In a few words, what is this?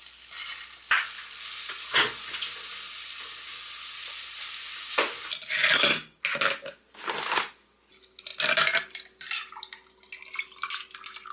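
frying pan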